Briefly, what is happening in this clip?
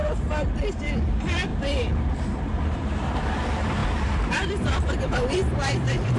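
Steady road and engine rumble inside a moving Honda minivan's cabin, with a woman crying: several drawn-out, wavering wails and sobs over the noise.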